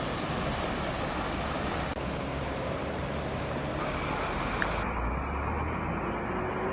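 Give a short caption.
Muddy floodwater rushing across a road in a steady roar, mixed with the engines of queued trucks and cars running.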